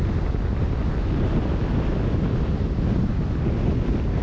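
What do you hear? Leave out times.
Wind buffeting the microphone in a deep, even rumble over the steady wash of open-sea waves.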